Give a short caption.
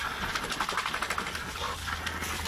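Several blue American Staffordshire terriers playing rough in the spray of a garden sprinkler, with dog noises over a steady hiss and splash of water.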